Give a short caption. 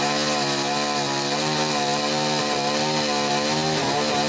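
Two-stroke chainsaw with a freshly sharpened chain, its depth gauges ground down, running under load as it cuts wood. Its pitch wavers up and down as the chain bites.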